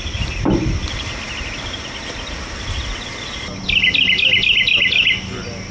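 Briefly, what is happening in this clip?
Outdoor wildlife ambience.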